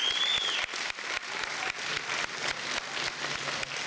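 Audience applauding with dense, irregular clapping, and a short high whistle at the very start.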